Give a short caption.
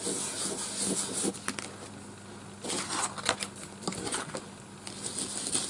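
A wipe scrubbing over paper, blending Gelato water-soluble crayon colour into the background: a faint, continuous rubbing with a few short pauses.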